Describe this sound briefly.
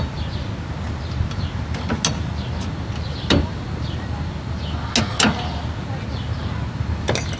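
Irregular clicks and knocks of hand tools and metal parts being handled, about a dozen sharp taps spread over the stretch.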